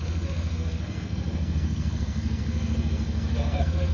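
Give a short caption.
Royal Enfield Continental GT 650's 648 cc parallel-twin engine on its stock exhaust, idling just after a cold start.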